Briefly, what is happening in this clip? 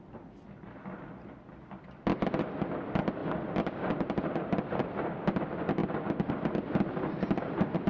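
Aerial fireworks display: a few scattered bangs.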